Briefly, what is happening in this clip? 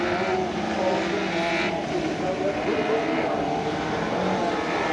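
Several 600cc micro sprint cars running together at low, steady revs in formation.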